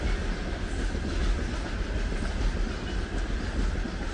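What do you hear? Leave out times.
Freight train wagons rolling past at speed: a steady heavy rumble with the clickety-clack of wheels over rail joints.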